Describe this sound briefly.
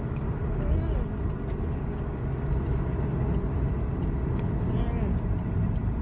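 Steady low road and engine noise inside a moving car's cabin, with faint voices now and then.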